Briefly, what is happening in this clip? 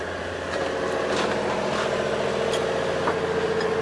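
A sailing yacht's inboard engine running steadily under motor.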